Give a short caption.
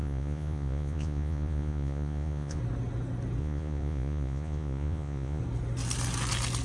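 A 2004 Goodman 3.5-ton packaged heat pump running in cooling mode: a steady low hum from the compressor and condenser fan.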